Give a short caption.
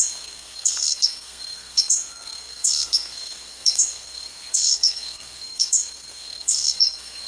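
Hummingbird calling.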